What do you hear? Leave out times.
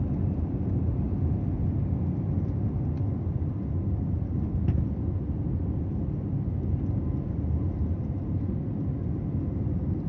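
Airbus A320neo's engines at takeoff power heard from inside the cabin.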